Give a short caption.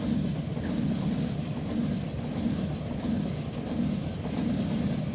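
A freight train rolling past at speed: a steady, loud rumble of wagon wheels on the rails with a regular clickety-clack from the bogies.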